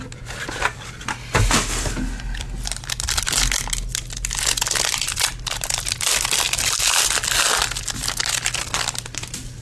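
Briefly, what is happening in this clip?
A cardboard card box being opened and foil trading-card packs torn open and crinkled by hand: scattered clicks and rustles.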